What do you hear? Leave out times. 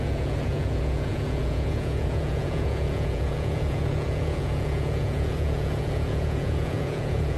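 Polaris Ranger UTV engine running steadily, a constant low hum heard from inside the cab.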